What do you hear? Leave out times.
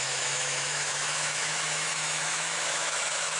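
Farmall pulling tractor's diesel engine running flat out under load as it drags the weight sled, held at an even pitch against its 3250 rpm limit. It is a loud, steady exhaust roar with a faint high whine over it.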